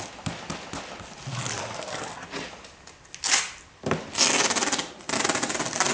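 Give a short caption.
Masking tape being pulled off the roll and pressed down around a taped-out circle on a fibreglass body panel, in several bursts of rapid crackling ticks.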